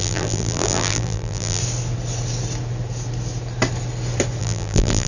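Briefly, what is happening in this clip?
Handling noise from playing with dollhouse toys and a flashlight.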